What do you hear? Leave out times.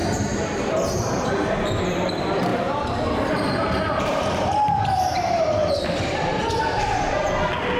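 Live basketball game sound in a reverberant gymnasium: the ball bouncing on the hardwood court amid players' voices and calls.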